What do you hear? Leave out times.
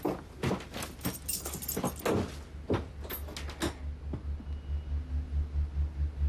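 A bunch of keys jangles and a key works a Yale-type cylinder lock, with a run of metallic clicks and rattles.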